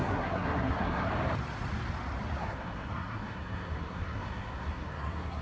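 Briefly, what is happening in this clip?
Steady rush of city traffic noise and wind on the microphone, heard from a bicycle riding along a street.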